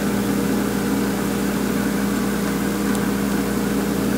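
Steady low mechanical hum with a faint hiss: room tone, with no distinct event.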